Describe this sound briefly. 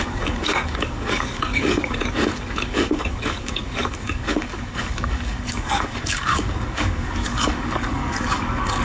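A person biting and crunching ice cubes coated in matcha powder: irregular sharp cracks of breaking ice, in bunches, with chewing between them.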